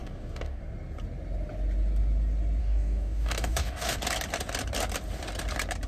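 Brown paper takeout bag crinkling and rustling as it is handled, in a short spell at the start and a longer one from about three seconds in. A low rumble runs between the two spells.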